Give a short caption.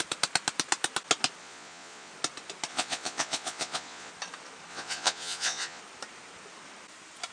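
A utensil beating and stirring crumbled cottage cheese and flour in a wooden bowl.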